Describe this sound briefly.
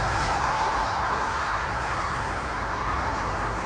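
Jet engines of a taxiing narrow-body twin-engine airliner running at low taxi thrust.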